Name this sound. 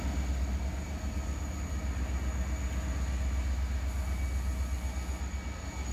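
diesel locomotive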